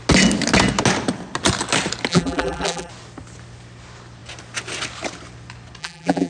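A metal briefcase is set down on a wooden desk with a heavy thunk. A quick run of clicks and knocks follows as its latches are snapped open and the lid is raised. A few softer handling sounds come near the end as the instruments are taken from the case.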